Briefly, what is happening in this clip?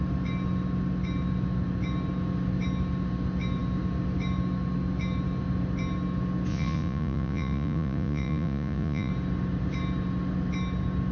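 Metra commuter train's diesel locomotive idling with a steady drone.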